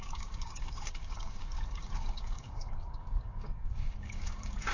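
Automatic transmission fluid dripping and trickling from the edge of a loosened transmission pan into a plastic bucket, in quick irregular drips. This is the pan being lowered to drain the fluid.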